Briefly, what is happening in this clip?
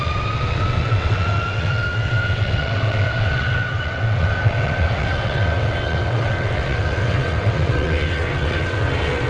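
Jet airliner engines running.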